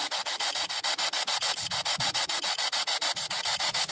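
P-SB7 spirit box (frequency-sweep radio) scanning: radio static chopped into rapid, even pulses about nine times a second as it hops from station to station.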